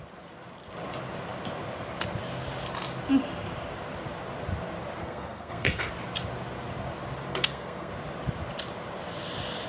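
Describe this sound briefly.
Close-miked mouth sounds of a person eating fish head curry with her hands: chewing, lip smacks and sucking meat off the bones, heard as scattered short wet clicks and smacks.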